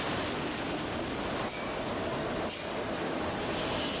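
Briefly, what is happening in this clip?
Freight train cars rolling past close by: a steady loud rumble and clatter of wheels on rail.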